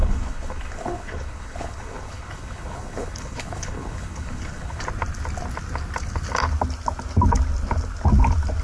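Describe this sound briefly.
Underwater recording of spearfishing gear.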